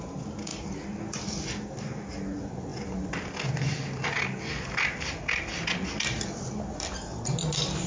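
Scissors snipping through folded paper: a run of short, sharp, irregular snips.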